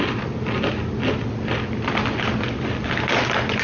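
Potato chips crunching as they are chewed, with the chip bag crinkling as a chip is taken out. The crackles grow denser in the second half, the sharpest a little past three seconds in.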